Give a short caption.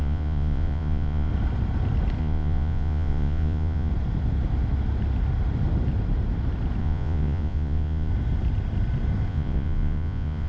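2022 Honda Grom's 124 cc single-cylinder engine running steadily while riding, under a heavy low rumble of wind on the microphone.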